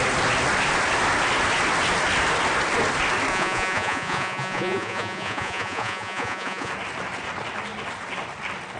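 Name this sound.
applause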